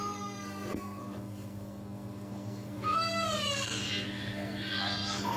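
A cat meowing several times in long, falling calls over the steady hum of a Samsung front-loading washing machine on its final spin. Two sharp clicks come at the start and about half a second in.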